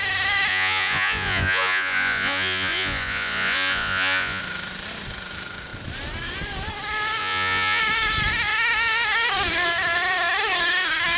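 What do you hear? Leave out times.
Team Associated MGT RC monster truck's small nitro engine revving up and down as it drives, its pitch rising and falling over and over.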